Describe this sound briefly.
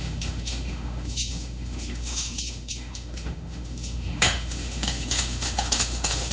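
Wire whisk stirring a runny orange sauce in a stainless steel bowl.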